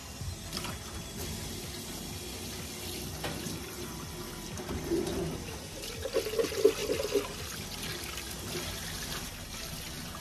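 Milky miso mushroom soup in a cooking pot: liquid simmering and sloshing as it is stirred, with a few light knocks and a louder stretch of bubbling or sloshing a little past the middle.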